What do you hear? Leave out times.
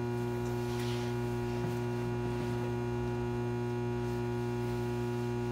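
Steady electrical hum made of several constant tones.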